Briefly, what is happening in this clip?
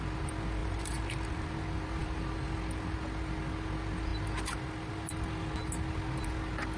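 Small sharp clicks and light metal clinks, about a dozen scattered through, from a soldering iron and metal tabs touching the tops of lithium-ion battery cells as the tabs are soldered on and handled. They sit over a steady low hum.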